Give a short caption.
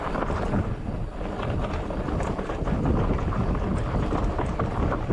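Wind rushing over a helmet or body-mounted action camera's microphone while riding a mountain bike along a dirt trail, with scattered knocks and rattles from the bike.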